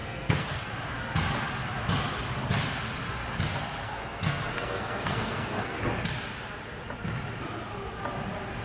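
Plate-loaded standing calf raise machine knocking at each fast calf-raise rep, a thud with a sharp metallic edge about once every 0.8 seconds.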